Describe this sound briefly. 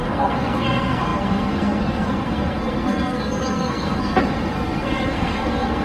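Steady hum of distant city traffic waking up at dawn.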